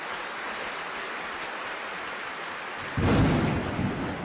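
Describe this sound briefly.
Thunderstorm sound: steady rain hiss.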